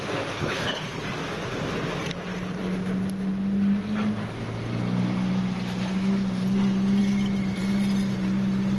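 Industrial scrap-metal shredder and heavy yard machinery working: a loud, dense grinding noise with a couple of sharp metallic knocks, and a steady engine drone that deepens about four seconds in.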